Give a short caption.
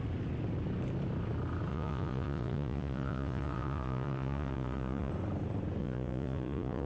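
An engine running at a steady pace, a constant low drone.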